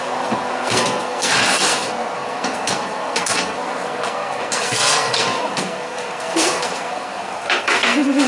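Bull terrier's claws clicking and scuffing on a tiled floor as she moves about, irregular sharp clicks and knocks, with a quick cluster of louder ones near the end.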